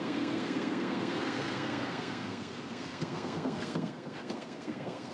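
Outboard motor of a panga running at speed, its engine tone fading away at the start as it is throttled back. Rushing water and wind noise follow and slowly die down as the boat slows. A few light knocks come about three and a half seconds in.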